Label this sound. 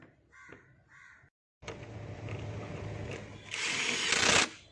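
impact wrench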